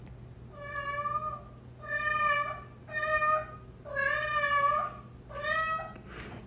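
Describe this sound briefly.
Domestic cat meowing repeatedly while carrying a toy in its mouth: about seven drawn-out calls, the last one rising in pitch.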